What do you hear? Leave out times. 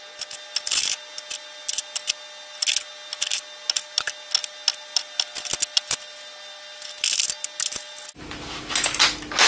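Handling noise: irregular clicks, taps and rattles as a cordless drill and auger drill bits are picked up, fitted and set down on a wooden workbench.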